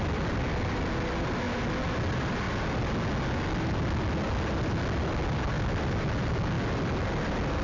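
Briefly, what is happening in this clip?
BMW F650GS motorcycle ridden at speed: steady, very loud wind rush over the microphone, distorted, with the engine's note running underneath.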